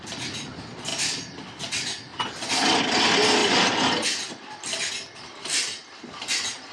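Irregular metallic clanks and knocks as a log is shifted and clamped on a band-sawmill carriage, steel dogs, levers and tools striking the carriage frame. The clatter is busiest about two and a half seconds in.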